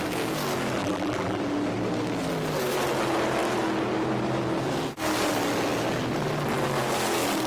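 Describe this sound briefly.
Supermodified race cars' V8 engines running hard at racing speed, their pitch rising and falling as cars pass close by again and again.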